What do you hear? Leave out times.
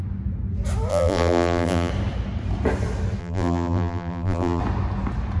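Tennis ball knocking on a hard indoor court and off rackets, each knock ringing in the large hall.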